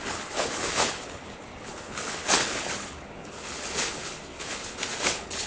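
Clear plastic roasting bag crinkling and rustling in short bursts as a knife slits it open over baked eggplant.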